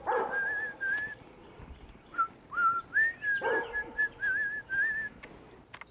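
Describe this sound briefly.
A person whistling a tune in short phrases.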